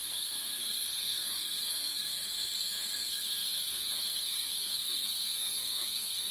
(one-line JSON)
{"title": "華龍巷, 魚池鄉五城村, Nantou County - Morning woods", "date": "2016-06-08 06:47:00", "description": "Cicadas cry, Bird sounds, Small streams\nZoom H2n MS+XY", "latitude": "23.92", "longitude": "120.88", "altitude": "747", "timezone": "Asia/Taipei"}